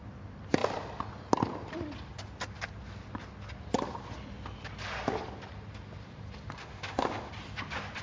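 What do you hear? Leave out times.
Tennis rally on a clay court.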